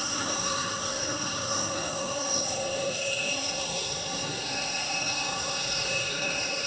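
Radio-controlled model helicopter in flight, its motor and rotors making a steady high whine over a low rotor buzz; the pitch sags a little midway, then holds.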